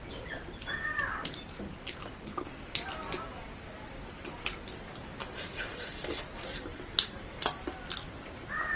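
Eating sounds: a person chewing instant noodles, with scattered sharp clicks of a fork and spoon against a plate.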